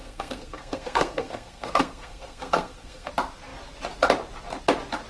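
Scissors snipping through thin cereal-box cardboard, one short crisp cut about every three-quarters of a second.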